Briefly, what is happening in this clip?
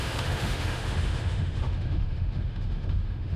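Heavy rain drumming on a car's roof and windscreen, heard from inside the cabin, over a steady low rumble from the moving car.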